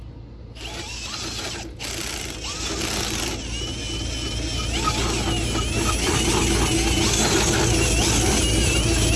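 Power drill spinning the screw of a travel trailer's stabilizer jack through its crank bar, lowering the jack. It starts about a second in, and its whine wavers in pitch and grows steadily louder.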